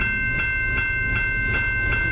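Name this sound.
warning bell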